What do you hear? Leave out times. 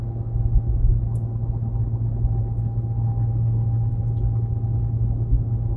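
Steady in-cabin drone of a 2016 Nissan Versa cruising at highway speed.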